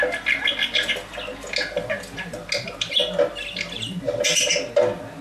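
Budgerigar chattering, a rapid run of short calls, with brief sharp splashes as it bathes in a water-filled bath house.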